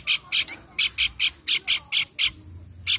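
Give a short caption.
Pelanduk bukit babbler calling.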